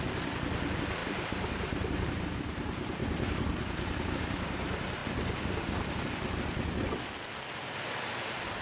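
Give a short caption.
Festival fireworks.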